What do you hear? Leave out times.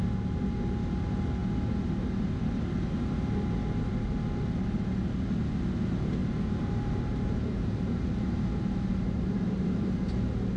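Boeing 777-300ER's GE90-115B turbofan engines at takeoff thrust, heard from inside the cabin through liftoff and initial climb. It is a steady, even noise, strongest low down, with a faint constant whine above it.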